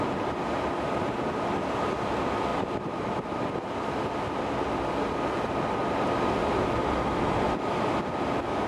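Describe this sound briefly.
Steady wind buffeting the microphone on a ferry's open deck, mixed with the rush of the sea.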